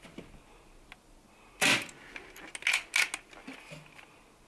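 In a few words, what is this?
air rifle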